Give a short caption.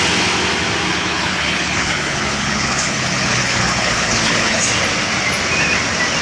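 Hino flatbed truck's diesel engine running as it rounds a hairpin bend.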